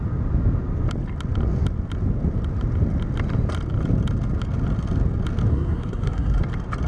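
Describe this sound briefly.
Steady wind and road rumble on a handlebar-mounted action camera while a road bike rolls along at speed, with many small clicks and rattles from the bike and mount.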